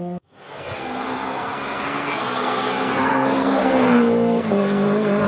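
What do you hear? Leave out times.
Rally car engines at high revs, their pitch stepping at gear changes, dropping off and climbing again as the cars brake and accelerate.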